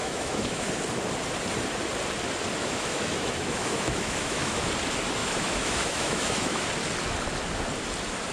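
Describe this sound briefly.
Rushing whitewater of river rapids, a steady loud roar heard from on the water.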